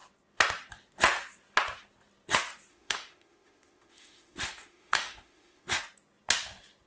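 A bar of soap being grated on a purple plastic grater: a dozen or so short rasping strokes, one or two a second, with a pause about halfway through.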